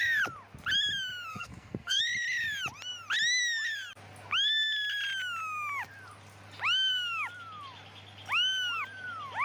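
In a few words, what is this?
kitten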